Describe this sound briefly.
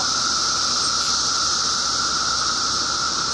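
Steady, high-pitched drone of cicadas singing.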